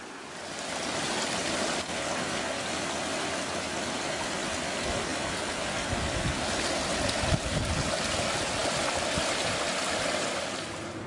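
Water running steadily in a small channel, a continuous rushing and gurgling. It swells up about half a second in and falls away shortly before the end.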